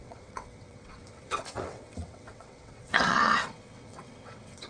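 Drink sucked through straws from small juice cartons: small clicks and sucking sounds, with one loud slurp lasting about half a second a little past three seconds in.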